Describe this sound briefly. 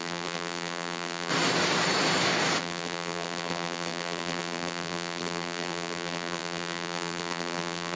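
Automatic pocket envelope making machines running steadily in the workshop: an even, unbroken machine noise with a low hum and a thin high whine.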